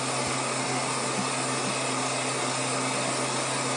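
Handheld craft heat gun blowing steadily, a rush of air over a low steady motor hum, drying wet paint on a wooden cutout.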